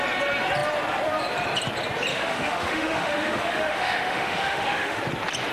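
Arena crowd noise during live play, a steady mass of voices, with a basketball being dribbled on the hardwood court.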